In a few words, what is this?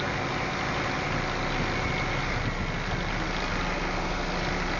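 truck engine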